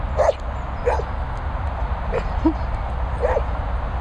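A collie-cross dog barking in play at a ball: four short, high-pitched barks about a second apart.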